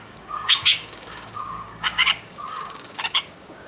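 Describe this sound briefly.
Small birds chirping.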